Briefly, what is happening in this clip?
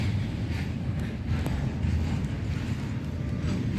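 Indian Railways goods train of open-top freight wagons rolling past: a steady low rumble of wheels on rail, with frequent clicks and clanks as the wheels run over the rail joints.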